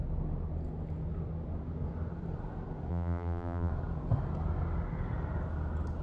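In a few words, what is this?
background rumble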